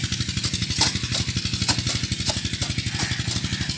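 An engine chugging steadily with a fast, even beat, under scattered sharp scrapes and knocks of hoe blades cutting into dry soil.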